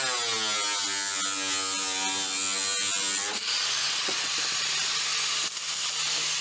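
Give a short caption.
Electric angle grinder with a thin cutting disc cutting out rusted sill steel, a loud steady whine. The pitch sags several times as the disc bites into the metal and climbs back as it frees.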